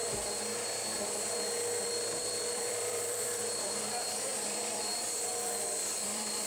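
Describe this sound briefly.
Bissell vacuum cleaner running steadily as it is pushed over a rug: an even rushing hiss with a constant high whine from the motor.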